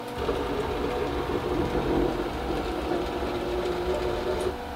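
Techno CNC router's servo motors and ball screws whirring as the gantry jogs across the table; the motion starts about half a second in and stops abruptly shortly before the end.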